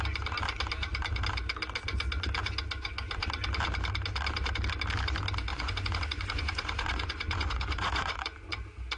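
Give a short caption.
Wind buffeting the microphone of a camera mounted on a road bicycle, with steady rattling and jolting from the mount as the bike rolls over a rough mountain road.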